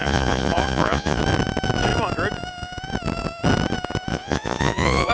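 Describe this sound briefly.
Rally Plymouth Neon's four-cylinder engine run hard, heard from inside the car.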